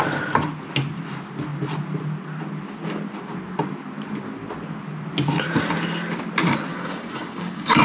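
Scattered small clicks, scrapes and rustles of a circuit board being handled inside a metal power-supply chassis, with a sharper knock about seven and a half seconds in as the board is lifted out.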